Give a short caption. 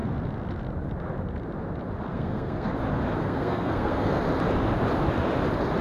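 Airflow rushing over the onboard #16 keychain camera's microphone as the Wing Wing Z84 flying wing flies. It is a rough, even rush that swells and eases in long waves, with no clear steady motor tone standing out.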